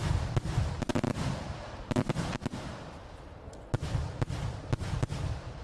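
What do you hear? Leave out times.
A series of fireworks bombs (salute shells) going off.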